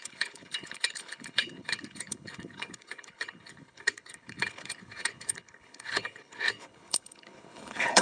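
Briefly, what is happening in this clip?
Socket ratchet clicking in quick, irregular runs as the center bolt of a snowmobile drive clutch is spun out.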